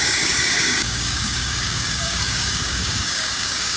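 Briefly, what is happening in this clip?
Tinkerbell-class 7.25-inch gauge miniature steam locomotive running into the platform with a continuous hiss of escaping steam.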